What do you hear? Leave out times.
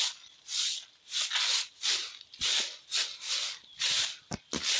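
Grain being winnowed in a woven winnowing tray.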